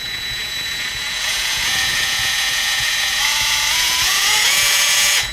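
Craftsman CMCF604 4-volt gyroscopic cordless screwdriver running free, its small motor and gearbox whirring. The speed climbs in several distinct steps as the wrist is twisted further, then cuts out briefly near the end.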